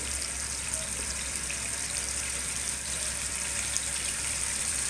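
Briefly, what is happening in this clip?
Small minced-beef meatballs sizzling in shallow oil in a non-stick wok, with a fine crackle, as they are fried until golden. The sizzle grows steadily louder as more balls go into the pan.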